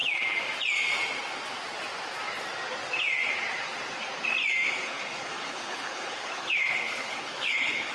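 A bird calling again and again: six short notes, each sliding down in pitch, spaced unevenly over a steady background hiss.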